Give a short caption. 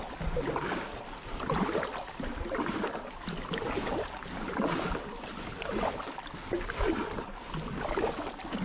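Kayak paddle strokes.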